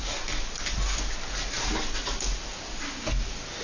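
Yu-Gi-Oh cards being picked up and gathered off a playmat: soft scattered taps and rustles over a low rumble of hands on the table, dying away near the end.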